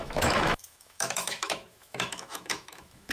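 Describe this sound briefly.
Hand-tool work on a zero-turn mower's motion-control handle.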